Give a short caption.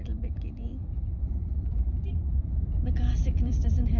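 Steady low rumble of a moving car heard from inside the cabin, with a woman talking over it at times.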